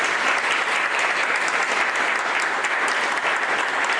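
Applause: many people clapping, steady throughout.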